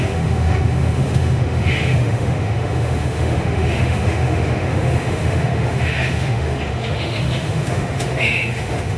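A steady low mechanical rumble runs throughout. Over it comes a short rasp about every two seconds, the rope running through the tree-mounted pulleys of a homemade pull-down rig with each pull, and a quick run of light clinks near the end.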